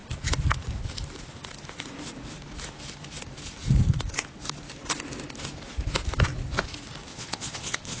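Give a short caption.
Stacks of small paper packets being shuffled and sorted by hand, rustling and crinkling with many light clicks. A few soft thumps come between them.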